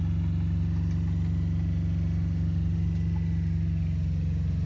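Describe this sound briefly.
Yanmar ViO40-2 mini excavator's diesel engine running at a steady idle.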